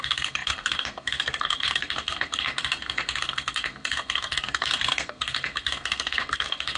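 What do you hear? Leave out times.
Fast, continuous typing on a Linworks Montage polycarbonate mechanical keyboard fitted with lubed Everglide Red V2 linear switches and Everglide V2 stabilizers. The keystrokes are a dense run of clicks with a few brief pauses.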